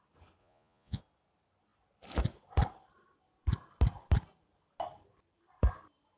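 Fingertip taps on a smartphone touchscreen while typing on the on-screen keyboard, picked up through the phone's own microphone: about eight short, irregularly spaced knocks.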